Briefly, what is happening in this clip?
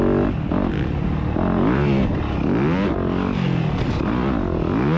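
Yamaha YZ250F four-stroke single-cylinder motocross engine revving up and dropping back again and again while racing around the track.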